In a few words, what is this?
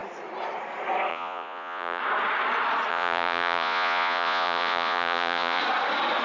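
jet aircraft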